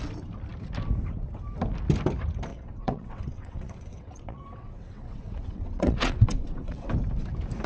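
Laser dinghy on the water: wind rumbling on the microphone and water splashing against the hull, with irregular knocks and clicks from the boat's fittings.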